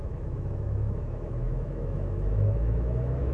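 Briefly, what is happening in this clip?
Mercedes-Benz car engine running while the car stands still, heard from inside the cabin: a low, steady idle.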